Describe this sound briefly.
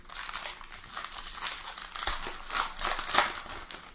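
Baseball card pack's wrapper being torn open and crinkled by hand.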